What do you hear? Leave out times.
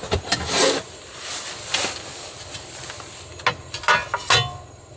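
Assorted handling sounds: scattered clicks, knocks and light clatter with some rustling.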